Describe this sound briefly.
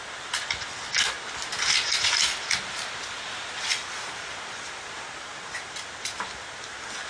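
Corgi puppy mouthing the metal wire bars of a playpen.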